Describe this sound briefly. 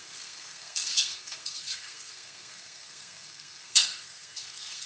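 Tomato and okra sauce sizzling steadily in a frying pan.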